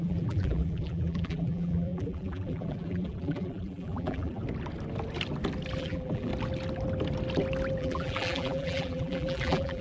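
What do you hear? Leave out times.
A kayak's small motor humming on the water.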